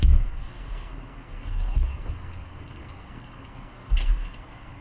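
Handling noise from a Cooler Master Q300L steel-and-plastic PC case being turned over and set on a table: three dull low thumps, a quarter second in, at about two seconds and just after four seconds, with light clicks and rattles between them.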